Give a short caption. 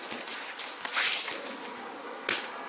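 Bare feet stepping and shuffling on foam training mats as two people move through an aikido technique.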